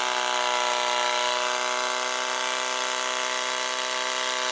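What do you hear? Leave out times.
Portable fire-pump engine running flat out, pushing water to two attack hoses.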